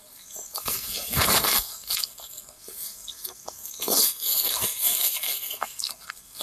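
A person chewing crunchy food close to the microphone: loud crunching bites about one and a half seconds in and again around four seconds, then softer chewing.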